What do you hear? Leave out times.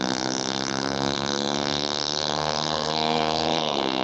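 Bajaj Pulsar 150's single-cylinder four-stroke engine breathing through an aftermarket Akrapovic exhaust.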